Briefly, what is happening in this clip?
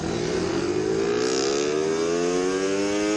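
A police motorcycle siren pulsing in a fast, steady warble over a motorcycle engine that revs up and drops again and again as the bike accelerates and slows through the alley's turns.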